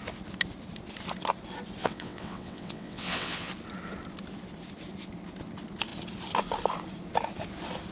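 Wood campfire crackling with scattered sharp pops. Alongside it come soft rustling and scraping as hands work a ball of dough in a metal mess tin, with a brief rustle about three and a half seconds in and a cluster of clicks near the end.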